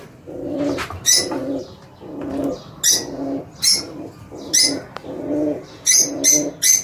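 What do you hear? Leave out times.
A mix of caged birds calling.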